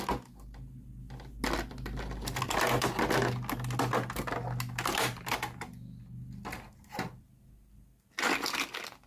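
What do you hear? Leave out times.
Handling of a plastic toy playset: a clear plastic blister tray crinkling and scraping, and small hard plastic furniture pieces and the house shell clicking and knocking together.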